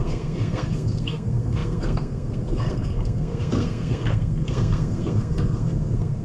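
A person quietly chewing a mouthful of a soft flour-tortilla fajita wrap, with small scattered mouth clicks.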